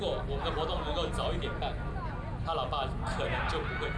Taipei, Taiwan - Protest
Protest, Sony PCM D50 + Soundman OKM II
中正區 (Zhongzheng), 台北市 (Taipei City), 中華民國, 29 September 2013